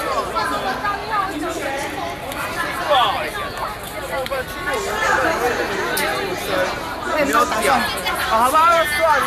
Ketagalan Boulevard, Taipei - Taiwan LGBT Pride
27 October, 17:09